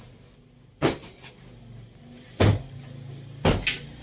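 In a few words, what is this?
dusting cloth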